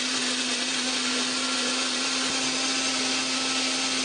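Ravelle 2-in-1 retro chopper and blender running steadily, its blades whirring through shallots, garlic and spices with a little water in the glass jar to grind them into a paste, over a steady motor hum.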